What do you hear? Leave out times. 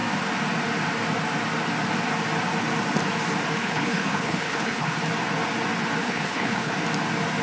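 Electric blower of an inflatable bounce house running steadily: a constant rush of air with a faint hum, heard from inside the inflatable.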